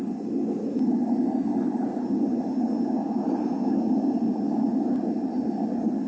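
Gas burner of a homemade melting furnace firing steadily: a loud, even rushing roar heating a crucible of scrap aluminium.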